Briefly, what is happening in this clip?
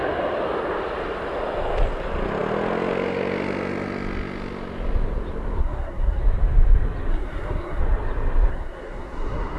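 Airliner engine noise.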